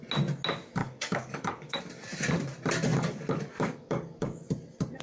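Stone pestle pounding dried anchovies in a lesung batu, a stone mortar: repeated dull knocks of stone on stone, about three strikes a second.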